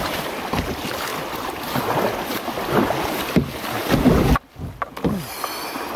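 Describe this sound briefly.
Kayak paddling on a creek: the paddle blades dip and splash in repeated strokes while water washes against the hull, with wind buffeting the microphone.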